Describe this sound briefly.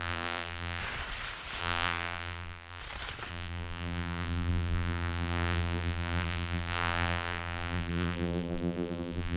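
Wind rushing over the microphone and skis scraping across the snow as the skier carves turns.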